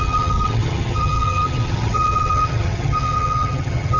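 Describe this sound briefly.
Fire department aerial ladder truck reversing.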